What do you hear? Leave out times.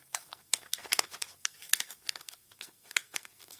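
Wax paper wrapper of a 1985 Garbage Pail Kids sticker pack being torn open and crumpled by hand.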